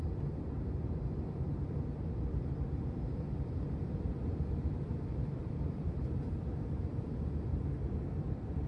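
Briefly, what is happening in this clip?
Cabin noise of an Airbus A319-100 airliner on descent, heard from a window seat over the wing: a steady rumble of the jet engines and rushing airflow.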